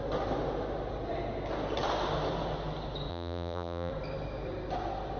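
Badminton rally: several sharp racket-on-shuttlecock hits ringing in a large hall, the loudest about two seconds in, with short high shoe squeaks on the court floor between them.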